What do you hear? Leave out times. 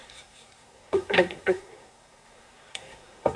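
Metal-on-metal clinks and scrapes as a hole saw is fitted onto a homemade arbor clamped in a drill-press vise.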